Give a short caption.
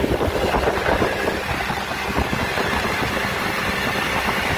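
Mercury 55 outboard motor running a boat under way, with the rush of water along the hull.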